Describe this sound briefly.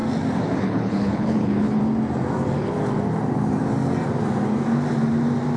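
Several BriSCA F1 stock cars' V8 engines running loud and continuous around the oval. The pitch keeps rising and falling as the cars go round.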